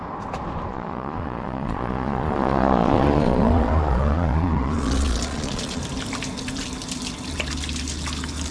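A vehicle passes, swelling and fading, and then about four and a half seconds in water starts running from a fountain spout, splashing steadily.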